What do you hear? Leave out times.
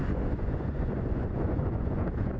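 Wind buffeting the microphone while moving along a road in traffic, a steady low rushing rumble mixed with the noise of nearby cars and motor scooters.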